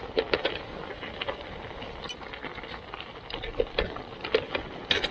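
Thick chilli simmering in an aluminium pot over a Trangia meths burner, popping and spluttering in small irregular plops, with a few light metal clicks as a pot gripper takes hold of the pot near the end.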